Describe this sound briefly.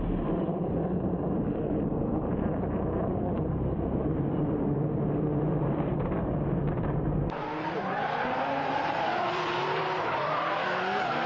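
Drift car engines revving hard, rising and falling again and again, with tyres squealing as the cars slide.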